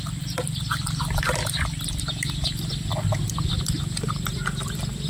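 A low steady hum with scattered faint clicks and small eating sounds as pet macaques are fed fruit salad from a metal spoon.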